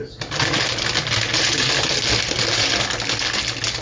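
Plastic bag of Quaker oats crinkling and rustling as it is handled over the pot, a dense crackling rustle that starts about half a second in.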